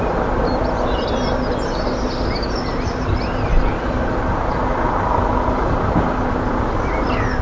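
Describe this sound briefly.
Outdoor ambience.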